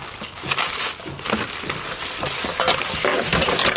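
Water splashing and sloshing in a metal basin as a whole snakehead fish is turned and rubbed by hand to wash it, with scattered sharp knocks and plastic-bag rustling.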